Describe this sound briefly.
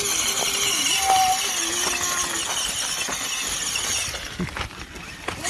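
Homemade battery-powered radio-controlled monster truck driving over gravel, its electric motor and gears giving a steady high whine.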